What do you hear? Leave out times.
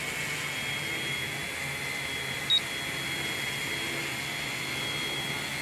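Tarot FY680Pro hexacopter's six brushless motors and 12-inch propellers whining steadily as it hovers.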